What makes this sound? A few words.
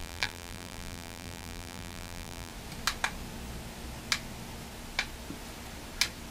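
ghost box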